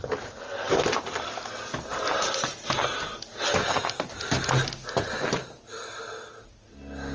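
Irregular crunching and scuffing of a person moving over loose rock and gravel in a low, cramped mine tunnel, with hard breathing between the crunches. Near the end a low steady drone comes in.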